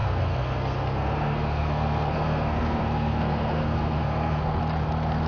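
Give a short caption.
A vehicle's engine runs steadily while driving over a dirt and gravel track, with tyre and road noise underneath.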